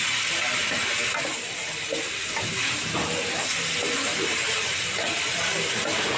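Chicken livers frying in an aluminium pot with a steady sizzle, stirred with a wooden spoon that knocks and scrapes against the pot now and then.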